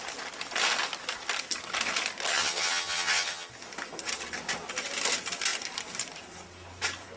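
Irregular rustling of paper and small knocks from handling at a school desk, several short bursts spread across the moment.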